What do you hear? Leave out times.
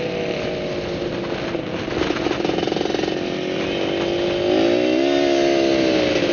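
Quad (ATV) engine heard from the riding machine itself, running in the sand.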